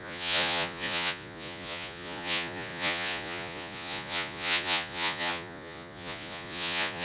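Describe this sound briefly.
A paper napkin rubbed by hand over a painted wooden shelf tier.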